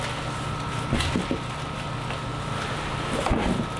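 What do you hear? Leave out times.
Cardboard box and plastic packing being handled while unboxing: rustling, crinkling and crackling.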